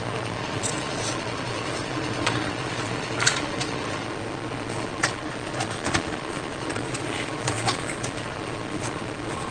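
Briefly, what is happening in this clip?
Screwdriver undoing the screws that hold voltage regulators to the metal chassis of an AV receiver: scattered small clicks, ticks and scrapes of metal on metal, over a steady low hum.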